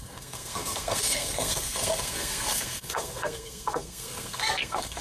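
Screwdriver working the band clamp of a no-hub coupling on a sewer pipe, with scraping and rubbing, then several sharp clicks and knocks from about three seconds in as the pipe fitting is worked loose and handled.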